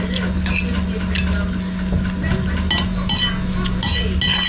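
Metal spoon clinking and scraping against a ceramic plate as food is scooped up: quiet at first, then a run of sharp ringing clinks in the second half, under a steady low hum.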